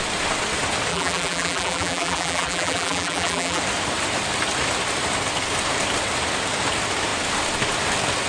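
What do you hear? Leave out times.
Hail falling steadily: a dense, even patter of countless small hits over a constant hiss.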